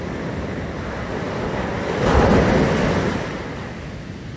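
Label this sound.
ocean waves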